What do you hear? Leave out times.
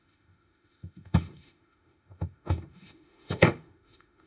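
Handling noises from a duct-tape-wrapped ink bottle being turned over in the hand and set down on paper towels: about five separate knocks with quiet between.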